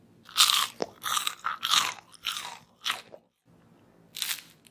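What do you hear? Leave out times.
Super-crispy fried potato fries, made from mashed potato and corn starch, crunching and crackling as they are handled and snapped apart by hand.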